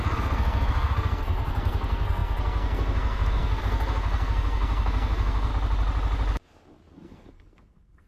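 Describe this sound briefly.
Motorcycle engine running steadily with a rapid even pulse, close to the microphone.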